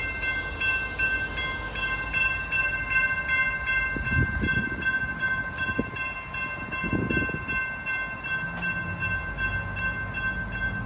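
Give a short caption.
Railroad grade-crossing warning bell ringing steadily with a quick, even clang.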